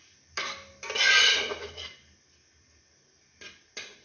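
Metal spatula scraping and stirring a curry in a dark metal kadai. There is a long scrape about half a second in, then a couple of clicks of metal on the pan and a shorter scrape near the end.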